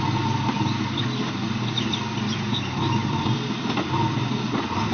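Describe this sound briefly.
JCB 3DX Eco backhoe loader's diesel engine running steadily while its backhoe arm digs and dumps mud, with a faint steady whine and occasional light knocks.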